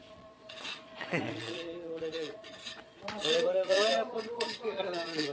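Hard clinks and knocks of roofing pieces being handled and passed up onto a scaffold plank. Long, wavering vocal calls sound over them, about a quarter of the way in and again through the middle.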